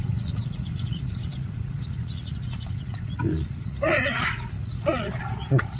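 A macaque gives a brief high squeal just after four seconds in, over faint clicking as hands pick through a handful of wet winged insects.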